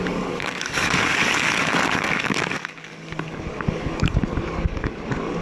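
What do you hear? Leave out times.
Jet ski engine running steadily as it pumps water up the hose to a flyboard, its drone wavering a little in pitch.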